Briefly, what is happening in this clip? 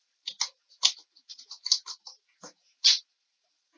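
Computer keyboard keystrokes clicking irregularly as a username and password are typed.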